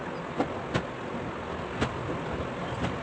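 About five light, sharp clicks and taps of a small nail polish bottle and its brush cap being handled while toenails are painted, over a steady low background rumble.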